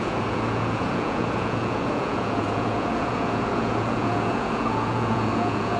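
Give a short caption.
Steady running noise heard from inside a moving commuter train.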